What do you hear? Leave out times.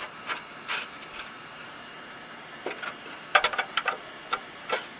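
Screwdriver driving screws into a plastic lawnmower engine cover.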